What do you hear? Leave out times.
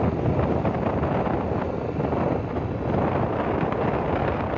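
Wind rushing and buffeting over the microphone of a phone carried on a moving two-wheeler, with the ride's engine and road noise underneath.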